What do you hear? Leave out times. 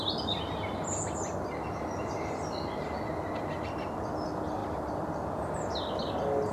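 Wild birds calling around open water: scattered short, high chirps and calls over a steady low background hum.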